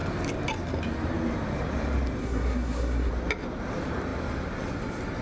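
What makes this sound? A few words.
background noise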